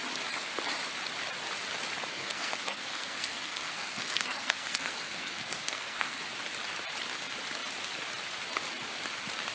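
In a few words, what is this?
rain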